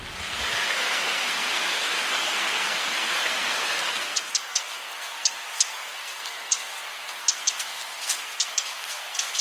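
Running water outdoors: a steady rushing hiss for a few seconds, then a quieter trickle with irregular small splashes or drips.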